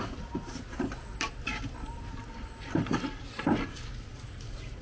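Scattered light clicks and knocks over a low background hum, with two sharper knocks about three and three and a half seconds in.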